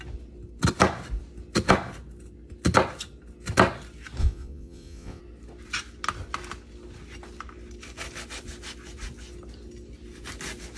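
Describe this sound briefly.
Chef's knife chopping a red onion on a plastic cutting board.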